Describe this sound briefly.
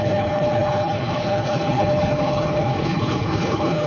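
A diesel locomotive hauling passenger coaches passes.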